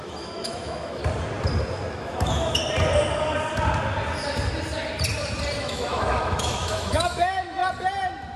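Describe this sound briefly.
A basketball being dribbled and bouncing on a hardwood gym floor during play, with players' shouts, all echoing in a large gym.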